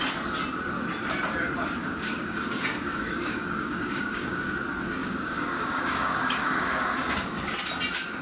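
Steady roar of commercial kitchen wok burners and extraction hood, with frequent short metal clanks of ladles against woks.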